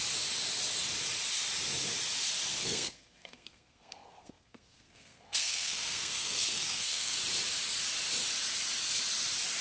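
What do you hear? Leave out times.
Compressed-air paint spray gun hissing steadily as it sprays primer onto a plastic bumper cover.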